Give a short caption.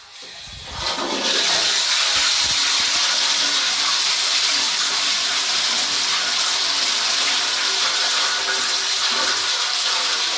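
Low-level toilet cistern being flushed: a few low knocks.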